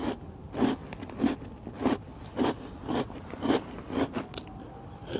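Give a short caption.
A person chewing a crunchy cookie close to the microphone.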